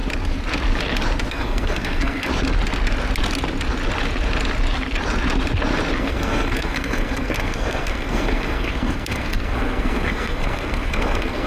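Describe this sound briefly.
Mountain bike rolling over a rocky dirt trail: a steady crunch of tyres on grit with frequent small clicks and rattles from stones and the bike.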